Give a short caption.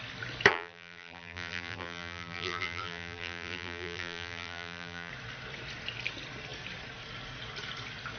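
Bathroom sink faucet running water into a glass vase as it is rinsed by hand.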